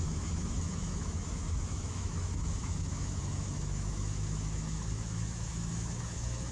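Steady running of a small radio-controlled boat's motor, a low hum with a constant high whine, over the wash of water.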